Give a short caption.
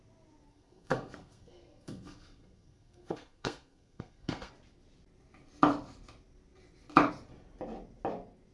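Kitchen knife chopping bell pepper on a wooden cutting board: about a dozen separate knocks of the blade on the board, at an uneven pace.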